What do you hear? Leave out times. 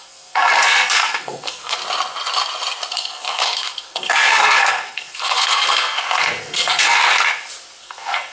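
Crisp fried rice-flour fingers clattering against a stainless steel bowl and onto a plate as they are tipped and picked out by hand, in irregular bursts of rattling and scraping.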